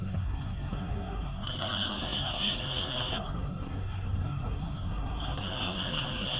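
Fishing reel whirring in two spells of about two seconds each, starting and stopping sharply, while a hooked walleye is played on the line. A steady low rumble runs underneath.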